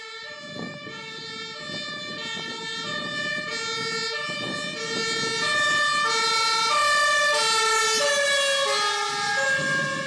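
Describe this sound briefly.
German two-tone emergency siren on a passing ambulance.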